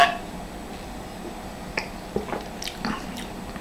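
A man sipping a long drink from a glass and swallowing: a short sip right at the start, then a few faint mouth clicks as he swallows.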